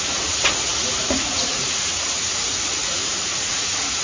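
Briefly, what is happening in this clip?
Steady hiss of forest ambience.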